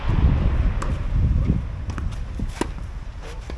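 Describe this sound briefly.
Tennis ball being struck and bouncing.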